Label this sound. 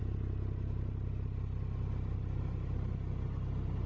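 car engine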